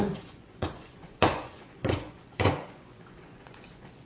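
Patterned paper, dampened along the line with a water brush, torn off against a plastic tear ruler in four short rips about half a second apart.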